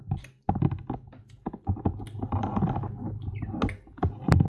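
Irregular clicks, taps and rustles of dolls being handled and pressed together right at the microphone.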